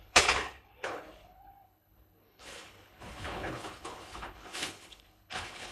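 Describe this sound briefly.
Plastic wrapping rustling and crinkling in stretches as it is handled and pulled about.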